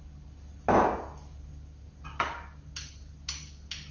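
One sharp knock about a second in, then four lighter clinks of a spoon against a glass jar as tahini is scooped out.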